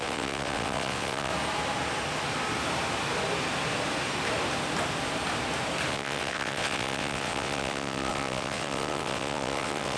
EuroAirport Basel-Mulhouse-Freiburg - observation deck
(binaural) ambience on the observation deck at the airport.